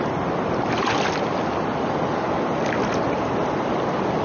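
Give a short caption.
Steady rush of shallow river water around wading legs, with a few small splashes as hands and a wicker basket move through the water.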